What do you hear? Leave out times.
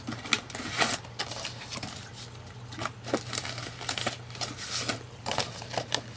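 Irregular rustling, crinkling and light clicks of papers and plastic craft supplies being handled and shuffled, over a low steady hum.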